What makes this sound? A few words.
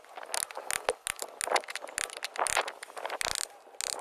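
woodworking tool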